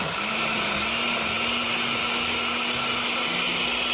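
Countertop blender running at a steady speed, liquidizing a jar of watery tomato-and-chile sauce; its motor hum settles about half a second in and then holds level.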